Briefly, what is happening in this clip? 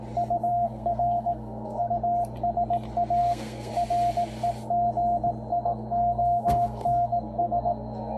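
Computer-sent Morse code (CW) bulletin from W1AW, heard through a Yaesu FTdx10 transceiver as a single mid-pitched beep keyed in evenly timed dots and dashes over a low hum.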